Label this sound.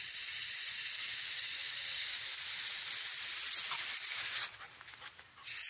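garden hose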